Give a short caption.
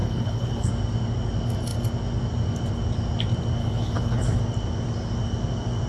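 A steady low hum with a faint, steady high-pitched tone above it and a few faint clicks.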